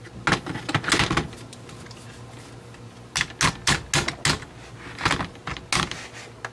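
Sharp metal clicks and knocks from an AR-15 rifle as the upper receiver is seated on the lower and the takedown pins are pushed in. A few clicks come about a second in, then a quick run of them about three and a half to four and a half seconds in, and more single clicks near the end.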